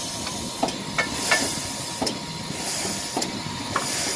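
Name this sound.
steam locomotive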